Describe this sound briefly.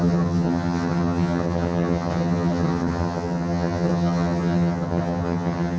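Whitewater rapids rushing and churning around an inflatable raft, a dense steady roar of water.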